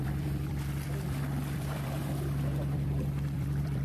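Steady low engine drone that holds one pitch throughout, over a haze of wind and water noise.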